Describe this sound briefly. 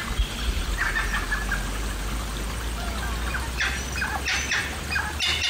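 Wild birds calling.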